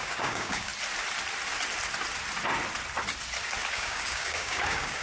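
Wet concrete discharging from a pump's delivery pipe and running down a steel chute: a steady wet hiss with short, sharp splats at uneven intervals as slugs of concrete drop onto the chute.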